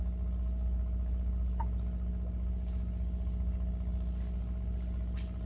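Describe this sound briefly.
Steady low drone of a fishing boat's machinery running at an even pitch.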